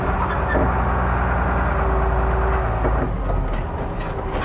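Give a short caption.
Truck engine running while driving on a rough dirt road, heard from inside the cab.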